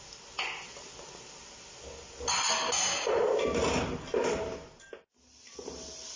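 A wooden spatula stirring and scraping in an aluminium pot, mixing spices into vegetables sautéing in oil, with a single knock about half a second in and several loud scraping strokes in the middle. After a brief break, a steady hiss of the vegetables sizzling.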